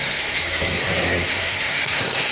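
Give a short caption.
Rui fish curry simmering and sizzling in a kadai on a gas stove, a steady hiss over a low steady hum, with a few light clicks.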